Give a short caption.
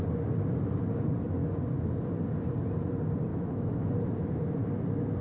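Airliner cabin noise in cruise, heard from a window seat beside a jet engine: a steady rush of engine and airflow noise with a steady hum underneath, unchanging throughout.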